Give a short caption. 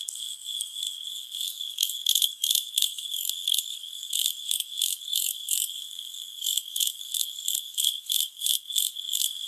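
Crickets stridulating.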